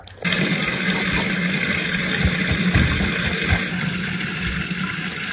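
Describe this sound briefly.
Knife cutting and working through a raw grass carp on a wooden board: scattered wet squelches, crunches and clicks of blade on skin, bone and board.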